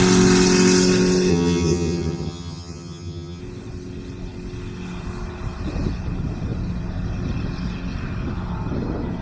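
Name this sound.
airplane engine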